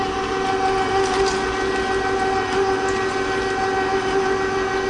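KitchenAid stand mixer motor running steadily, its wire whisk turning through muffin batter: an even, unchanging motor whine.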